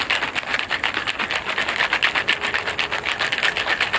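Plastic shaker bottle of pink drink being shaken hard to mix it, the liquid sloshing and knocking inside in a fast, even rhythm.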